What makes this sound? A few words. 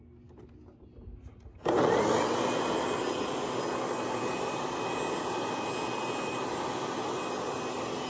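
leaf blower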